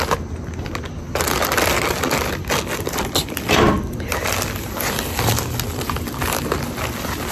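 Packaging rustling and crinkling as items are dug out of a mail package, with one louder, sharper crackle a little before the midpoint.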